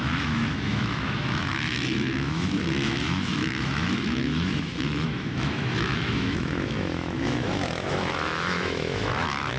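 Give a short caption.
Motocross bike engines running hard without a break, their pitch rising and falling as they rev.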